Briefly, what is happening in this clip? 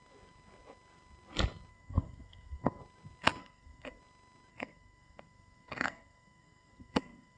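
Husky chewing a rawhide-style chew: irregular crunching and clicking of teeth on the chew.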